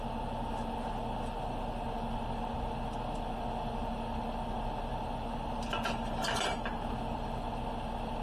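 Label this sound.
cookware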